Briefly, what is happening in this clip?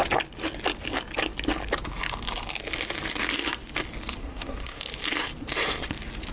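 Close-miked eating.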